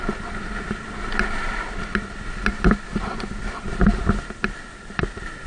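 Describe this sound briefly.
Electric-bike ride over a bumpy sandy dirt track: the assist motor whines steadily while the bike and camera mount rattle with irregular sharp knocks and clicks as the tyres hit ruts and bumps.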